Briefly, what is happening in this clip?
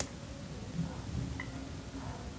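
Outdoor garden ambience with small birds chirping in short, repeated high notes and a few lower calls, broken by several sharp clicks.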